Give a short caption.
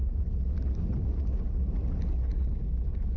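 Steady, loud wind buffeting on the microphone of a bike-mounted camera at racing speed, a deep rumble with no break. Under it is a hiss from bicycle tyres on wet pavement and mud.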